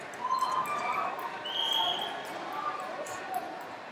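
Indistinct voices of coaches and spectators calling out across a large hall, with scattered short knocks and thuds.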